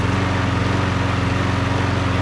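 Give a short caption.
MTD walk-behind lawn mower engine catching on the first pull and running steadily at one speed.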